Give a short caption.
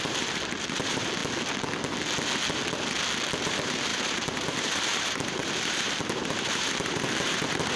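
Fireworks display bursting close overhead.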